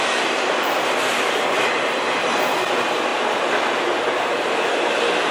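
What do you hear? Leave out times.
Enclosed autorack freight cars rolling past on steel rails: the steady rumble and hiss of wheels on track, without a break.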